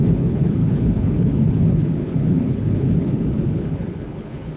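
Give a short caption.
Steady rain.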